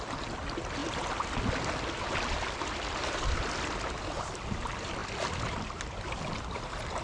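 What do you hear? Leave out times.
Shallow creek water running, with splashing as a person wades through it.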